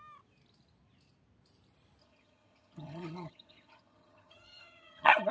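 Tabby cat meowing and yowling: a thin, drawn-out meow at the start, a short lower call about two and a half seconds in, then a higher meow that breaks into a loud, harsh yowl near the end.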